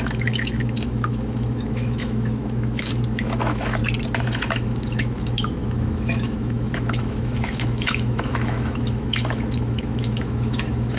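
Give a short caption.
Hands sloshing through pickled mustard greens in a plastic basin of vinegar brine: water splashing and dripping in irregular spurts as wet pieces are lifted out. A steady low hum runs underneath.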